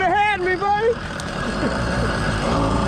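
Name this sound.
bicycle engine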